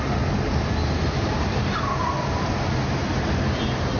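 City street traffic: a steady rumble of car engines and tyres as vehicles drive past.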